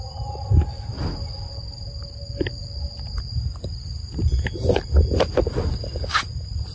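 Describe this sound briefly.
Steady high-pitched insect drone in forest.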